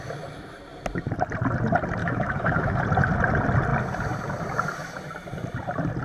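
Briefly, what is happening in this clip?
Scuba regulator breathing underwater.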